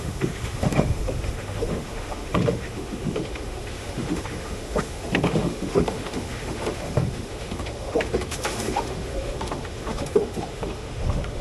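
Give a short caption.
Wind rumbling on the microphone over a small wooden boat on the water, with scattered knocks and clicks from hands handling fishing gear and bait on the deck.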